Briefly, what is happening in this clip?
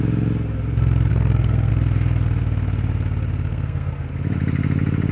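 Royal Enfield Interceptor 650's parallel-twin engine, through a Powerage aftermarket exhaust, running under way.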